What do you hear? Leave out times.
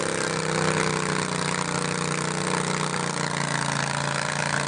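Garden tractor engine running steadily for the whole stretch.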